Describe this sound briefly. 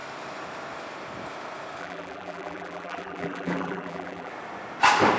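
R62 subway train standing in the station with its equipment humming steadily.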